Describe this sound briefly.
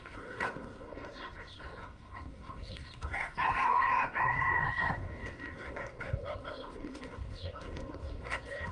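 Animal calls.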